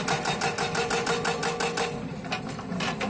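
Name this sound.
hydraulic breaker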